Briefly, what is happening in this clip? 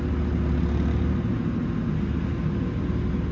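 JCB 4CX backhoe loader's diesel engine running steadily under hydraulic load as the backhoe arm digs and swings.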